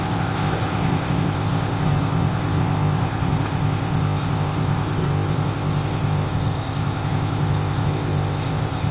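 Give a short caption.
A single car passing on the street below.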